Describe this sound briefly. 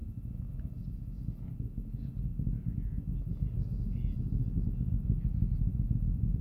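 Low, steady rumble of the Falcon 9's nine-engine first stage heard from far off.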